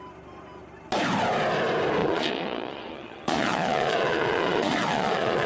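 Pickup-mounted multiple rocket launcher firing salvos. A sudden loud rushing roar of rockets leaving the tubes starts about half a second in and fades, then a second sustained salvo starts about three seconds in.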